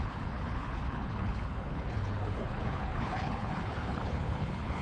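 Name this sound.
road traffic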